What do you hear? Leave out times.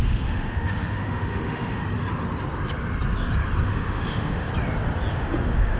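Street traffic ambience: a steady low rumble of passing vehicles, with a few faint scattered clicks and high chirps.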